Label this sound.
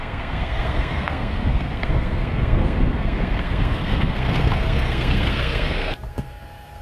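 traffic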